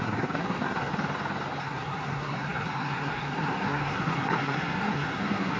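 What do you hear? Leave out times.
AH-64E Apache attack helicopter's rotors and turbine engines running steadily as it lifts off and hovers low.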